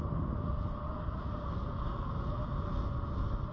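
Sur Ron Light Bee X 60V electric dirt bike riding along a gravel road: a steady motor whine over a heavy low rumble of knobby tyres on gravel and wind on the microphone.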